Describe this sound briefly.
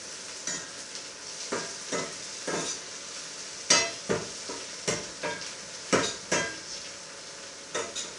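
Eggs sizzling steadily in a frying pan.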